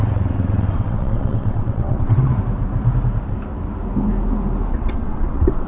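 Honda NX500's parallel-twin engine running as the motorcycle is ridden: a steady, low engine drone with road noise.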